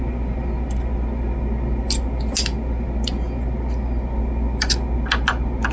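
Light, scattered clicks and taps of a small screwdriver and a sewing needle against the metal needle bar and needle clamp of a multi-needle embroidery machine during a needle change. There are about seven in all, the sharpest about two seconds in, over a low steady hum.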